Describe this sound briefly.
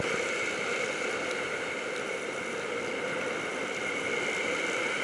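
Steady rush of breaking surf and churning whitewater.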